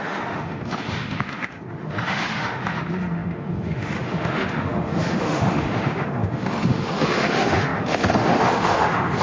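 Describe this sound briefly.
Giant slalom skis carving on hard-packed snow.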